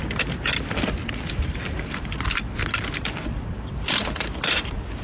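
Small clicks and light metallic clinks of gear being handled, with a sharper click about two and a half seconds in and two short rustling scrapes near the end.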